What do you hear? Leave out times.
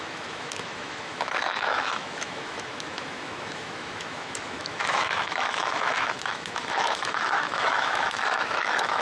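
Hand-cranked metal coffee grinder grinding beans.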